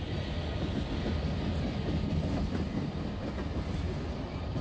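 Long freight train's cars rolling past at about 35 miles an hour, steel wheels clacking over the rail joints under a steady rumble.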